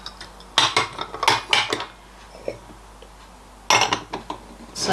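Denby stoneware cups and saucers clinking against each other as they are set down and stacked. A flurry of clinks comes about a second in, and a second flurry comes near the end.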